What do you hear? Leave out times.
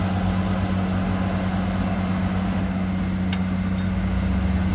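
Heavy earthmoving machine's diesel engine running steadily: an even, low drone that holds its pitch with only slight rises and falls.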